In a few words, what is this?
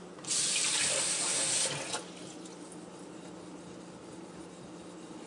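water splash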